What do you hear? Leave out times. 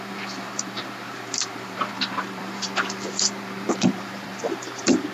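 Trading cards being handled and sorted.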